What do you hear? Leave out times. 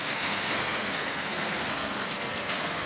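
Torrential summer rain pouring down in a steady, even hiss.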